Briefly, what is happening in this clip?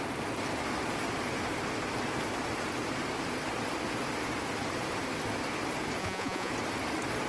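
Steady rain falling, with muddy runoff water rushing down a hillside channel, an even hiss that does not let up.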